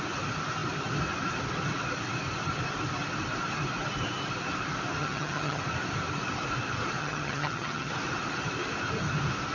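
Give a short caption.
Metro-North commuter train running at speed, heard from inside the car: a steady rumble of wheels on the rails with a steady high whine over it.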